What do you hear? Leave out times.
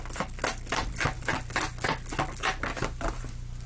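A tarot deck being shuffled by hand.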